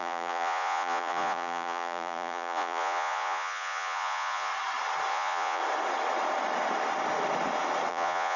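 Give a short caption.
Mastenbroek 40/20 tracked drainage trencher working as it cuts a drain trench: its engine and digging gear run at a steady level, with a faint high whine on top.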